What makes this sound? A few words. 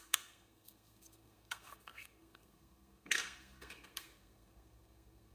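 plastic containers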